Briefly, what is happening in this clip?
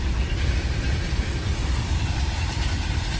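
Freight train of open wagons passing at a distance, a steady, continuous rumble of wagons running along the track.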